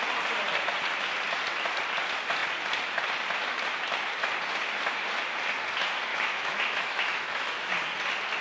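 Audience applauding steadily at the end of an opera aria, dense clapping at an even level that cuts off abruptly at the end.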